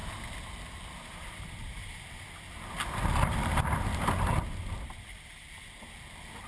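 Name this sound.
wind noise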